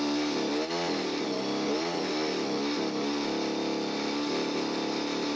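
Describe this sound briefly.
Two-stroke chainsaw cutting into a very large tree trunk.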